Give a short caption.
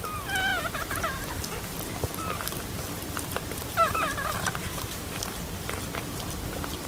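Two-day-old miniature dachshund puppies squeaking faintly.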